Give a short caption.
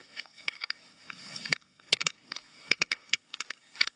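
Mountain bike rolling along a rocky dirt singletrack: a dense, irregular run of sharp clicks and rattles from the tyres and bike over grit and rock, over a steady hiss.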